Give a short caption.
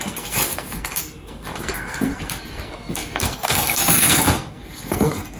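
A toy tea set's clear plastic packaging tray and cardboard insert being handled, giving irregular small clicks and crackles as the plastic pieces are pried out.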